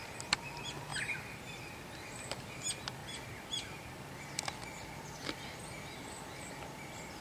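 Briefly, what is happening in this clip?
Small birds chirping on and off with short, high calls, over faint steady outdoor background, with a few sharp ticks mixed in.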